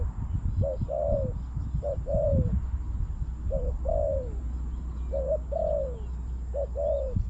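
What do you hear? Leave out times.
Spotted dove cooing.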